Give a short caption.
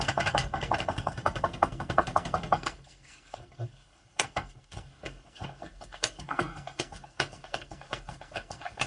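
Cotton wool pad rubbed quickly back and forth over the painted face of a longcase clock dial as it is cleaned, a fast scratchy rubbing in two spells with a few light clicks in between.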